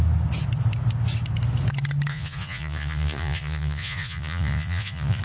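An engine running steadily nearby, a low hum with a few crackles and clicks, and two short hisses about half a second in.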